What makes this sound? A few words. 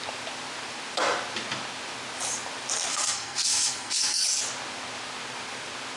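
makeup palette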